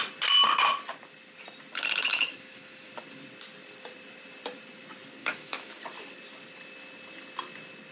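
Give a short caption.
A pressurised spray hissing steadily in three long bursts while the truck's drum brake assembly is cleaned; each burst starts and stops abruptly.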